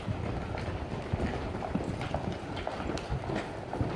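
Hoofbeats of several saddled horses and mules trotting past on arena sand: many soft, irregular thuds overlapping, with no steady rhythm.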